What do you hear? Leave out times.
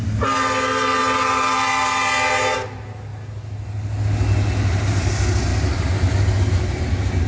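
A diesel locomotive's Nathan K5LLA five-chime horn blows a long blast, a short one and another long blast for a grade crossing. Under it.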